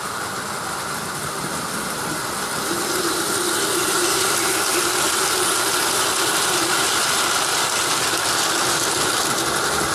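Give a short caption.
Battery-powered Plarail toy train running on plastic track: the motor's whine and the clatter of its wheels over the track joints.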